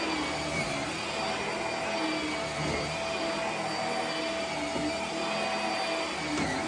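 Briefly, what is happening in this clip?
Hart vacuum cleaner running continuously as it cleans carpet, a steady motor whine over rushing air. In the latter part the air rush turns hissier while the extension wand sucks along the baseboard.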